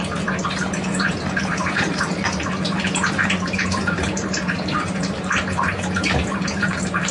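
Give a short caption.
Several kittens eating wet cat food from bowls: a continuous, irregular patter of small wet chewing, licking and smacking clicks. A steady low hum runs underneath.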